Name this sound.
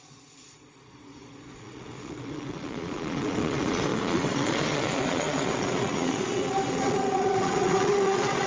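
railbus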